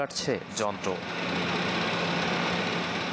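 Yanmar combine harvester running steadily: an even mechanical drone with a constant low hum, between short stretches of voice at the start and near the end.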